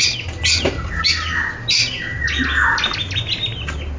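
Caged long-tailed shrike (cendet) calling loudly: four harsh calls about half a second apart, then a falling whistled note and a quick chatter near the end.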